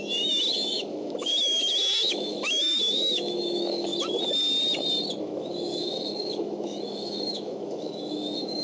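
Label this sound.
bald eagle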